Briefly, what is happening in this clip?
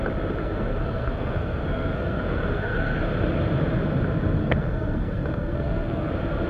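Steady rush of air over a wing-mounted camera on a hang glider in flight, with faint drifting whistling tones.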